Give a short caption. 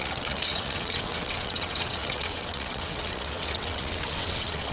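Steady rushing noise of riding a bicycle along a paved path, wind and tyre noise with a low hum underneath.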